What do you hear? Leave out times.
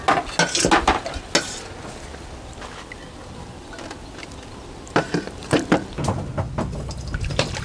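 Metal cookware clanking.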